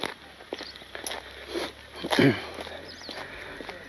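Footsteps of a person walking while filming, light knocks about every half second, with a brief bit of voice about two and a half seconds in.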